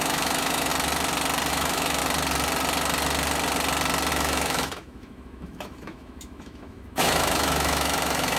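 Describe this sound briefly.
Impact wrench hammering on a threaded pulling rod, pressing a wheel hub into a new rear wheel bearing.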